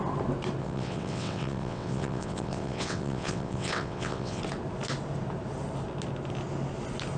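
Trading cards being shuffled and handled on a tabletop: scattered light clicks and taps of cards, over a steady low hum.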